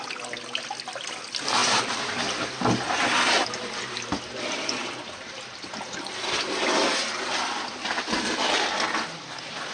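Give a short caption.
Water trickling and dripping down wet rock inside a slot cave, a steady running sound.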